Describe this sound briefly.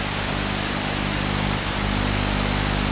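Steady loud hiss of radio static from an analog FPV video link's audio channel.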